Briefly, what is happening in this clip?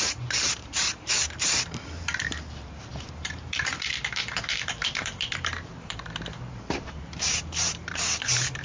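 Aerosol spray can of primer hissing in many short, quick spurts with brief pauses between runs.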